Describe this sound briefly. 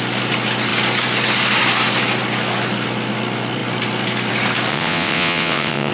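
Oyster boat's engine-driven hoist running with a steady mechanical drone while hauling up a rope of hanging oysters.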